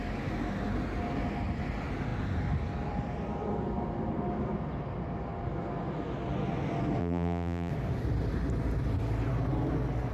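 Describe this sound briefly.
Road traffic: a steady rushing vehicle noise that slowly grows louder.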